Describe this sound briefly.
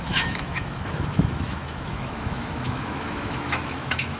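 Scattered sharp metallic clicks and light scrapes of pliers on a cotter pin as it is worked out of the tie rod end's castle nut.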